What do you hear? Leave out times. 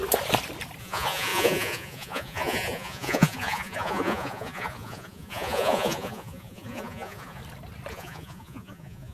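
Water splashing and sloshing around legs as people wade through shallow marsh water, in several bursts.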